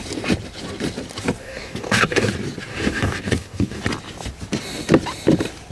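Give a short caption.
New cabin air filter being worked by hand into its plastic housing under the dashboard: irregular scraping and rustling with small clicks and knocks.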